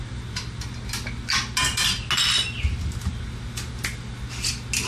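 Glass jars and metal kitchen utensils clinking and clattering as they are handled at a kitchen sink, a series of sharp clinks with a quick, louder flurry about one and a half to two and a half seconds in.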